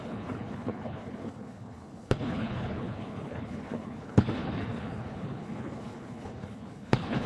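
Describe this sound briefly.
Aerial firework shells bursting.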